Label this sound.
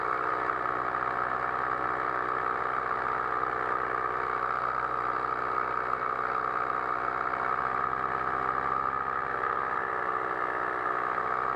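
paramotor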